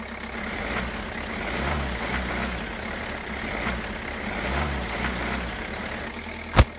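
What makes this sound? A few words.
tractor engine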